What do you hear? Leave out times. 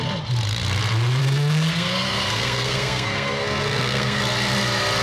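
Demolition derby car engines revving hard, their pitch climbing in long rises again and again, with short drops in between as the cars push and spin their wheels.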